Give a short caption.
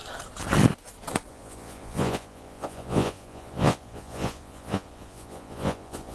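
Close-up bites and chewing of refrozen shaved ice.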